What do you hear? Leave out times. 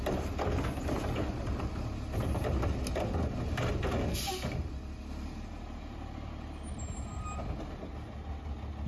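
Mack LE garbage truck with a McNeilus Atlantic front-loader body and Curotto Can arm.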